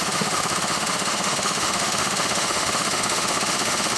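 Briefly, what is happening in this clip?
Restored 1929 Meccano toy steam engine running under steam, a rapid, steady mechanical clatter and chuff.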